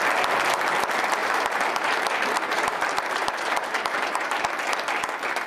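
Audience applauding, a steady crowd of hand claps that tapers off near the end.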